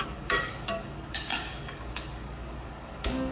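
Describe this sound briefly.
Utensils clinking against a cooking pot and dishes: a dozen or so irregular sharp taps, some ringing briefly.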